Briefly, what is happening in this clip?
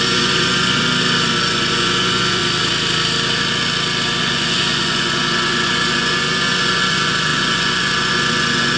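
Scag zero-turn lawn mower's engine running steadily, its pitch wavering slightly.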